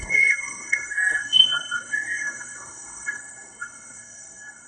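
Short whistled bird calls at several different pitches over a steady high insect buzz, the whole fading out gradually.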